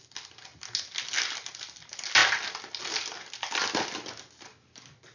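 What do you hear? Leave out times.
Plastic shrink wrap and foil card-pack wrappers being torn open and crinkled by hand, in irregular bursts of crackling.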